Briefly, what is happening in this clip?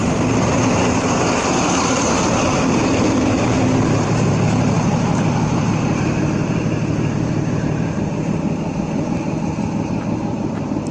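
An XPT train's diesel power car, a Paxman VP185, running under power as the train pulls away past the platform.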